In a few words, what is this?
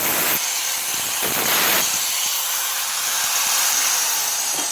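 angle grinder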